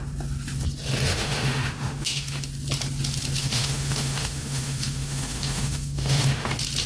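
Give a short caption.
Dry, crumbly powder and soft chunks crushed and rubbed between bare hands over a bowl, with irregular soft crunches and a steady hiss of powder sifting down.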